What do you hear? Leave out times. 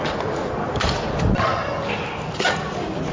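BMX bike hopping on a hard court.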